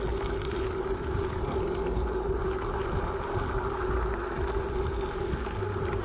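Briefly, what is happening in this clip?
Bicycle tyres rolling over a gravel trail, with wind buffeting the microphone and a steady hum.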